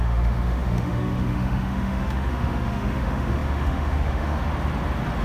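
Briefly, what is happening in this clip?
Steady low engine and road rumble of a car driving, heard from inside the moving car.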